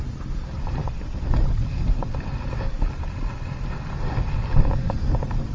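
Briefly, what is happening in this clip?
Wind rumbling on the microphone out on open water, with scattered light splashes and knocks from paddling a stand-up paddleboard.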